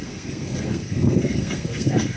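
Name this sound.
rooster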